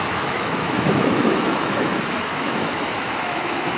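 Wind rushing over the microphone, with a stronger gust about a second in, over the steady noise of street traffic and emergency vehicles.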